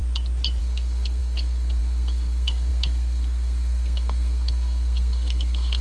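A spoon stirring hot coffee in a ceramic mug, clinking against the sides in light, irregular taps a few times a second as a piece of dark chocolate melts in it. A steady low hum runs underneath.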